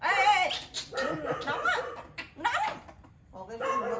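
A baby monkey giving a run of high-pitched cries, several short calls that bend up and down in pitch, with a short pause near the end.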